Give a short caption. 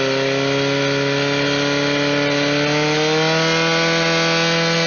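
Portable fire pump engine running flat out at high revs, a loud steady note, while pumping water to the nozzles.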